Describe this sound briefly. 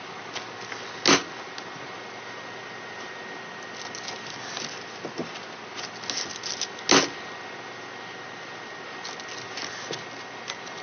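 Wire soap cutter slicing bars from a soap loaf.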